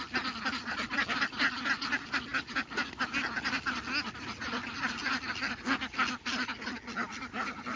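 A large flock of domestic ducks quacking in a dense, continuous chorus of overlapping calls while crowding around feed basins at feeding time.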